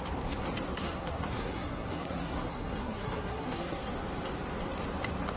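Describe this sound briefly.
Scattered light clicks and rubbing from the fog machine's wired remote and power cord being handled, over a steady low hiss.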